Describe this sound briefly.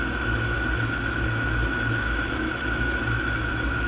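Paramotor engine and propeller running steadily in flight: an unchanging drone with a constant high whine.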